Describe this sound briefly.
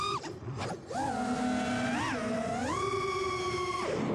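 Racing quadcopter's T-Motor F40 Pro V2 2400kv brushless motors and props whining, the pitch rising and falling with the throttle.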